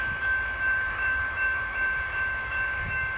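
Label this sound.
crossing bell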